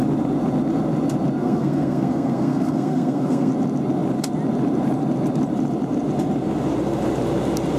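Steady cabin noise of a Boeing 757-300 in flight: engine and airflow noise, a dense low-to-mid rumble at an even level, with a few faint ticks.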